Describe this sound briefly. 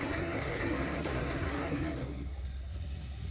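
Heavy-haulage truck hauling an abnormal-load trailer, its diesel engine running with a steady low hum.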